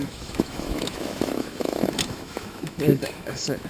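Paramotor harness gear being handled and adjusted: a few light knocks, then two short rasping rattles about one and a half seconds in.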